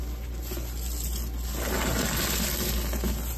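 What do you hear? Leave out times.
Wet, sudsy kitchen sponges soaked in baking soda and hot water being squeezed and kneaded by hand in a sink.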